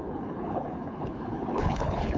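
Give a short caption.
Rough hurricane surf sloshing and gurgling around a camera at water level, with several louder surges as waves wash over it.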